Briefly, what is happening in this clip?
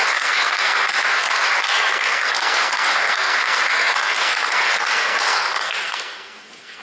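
Audience applause: a few scattered claps.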